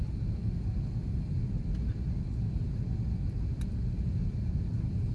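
Steady low rumble inside the cabin of an Airbus A330-323 airliner on its descent to land: the noise of its Pratt & Whitney PW4000 engines and the airflow over the fuselage, with a faint tick about three and a half seconds in.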